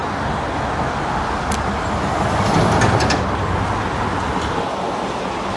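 Road traffic passing beneath a footbridge on a multi-lane road: a steady rush of tyre and engine noise that swells about two and a half seconds in as vehicles pass under, then eases.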